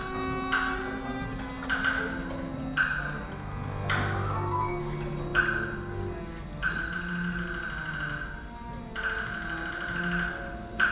臺灣戲曲中心, Taipei City, Taiwan - before the performance
The instrument was tuned before the performance